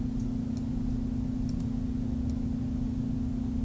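Steady low hum of recording background noise, with a few faint computer-mouse clicks in the first half as the sliders are worked.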